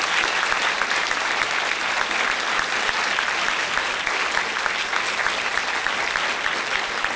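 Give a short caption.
Audience applauding, a dense steady clapping that starts suddenly and carries on without letting up.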